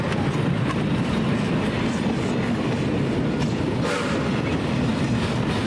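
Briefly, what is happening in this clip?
Steam whistle of a 2-8-0 steam locomotive blowing three long blasts over a bell ringing steadily.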